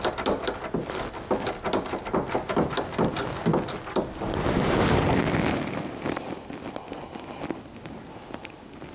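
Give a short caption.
Ratchet wrench clicking in quick runs as a 10 mm nut is backed off the bolt holding the shift cable's rod end to the shift lever.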